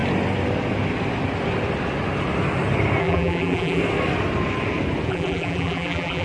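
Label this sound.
vehicle engine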